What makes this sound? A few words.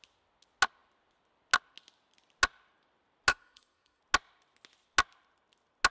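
hammer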